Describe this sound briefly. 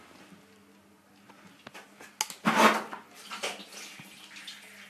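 Handling noise in a small bathroom: scattered clicks and rustles as a rifle and phone are moved about.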